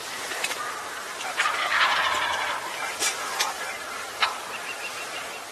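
Wild turkey tom gobbling about one and a half seconds in, a rattling call lasting around a second. A few short sharp clicks are scattered through the rest.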